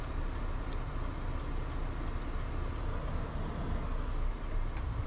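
Truck cab interior on the move: steady engine and road noise, cutting in abruptly just after the start.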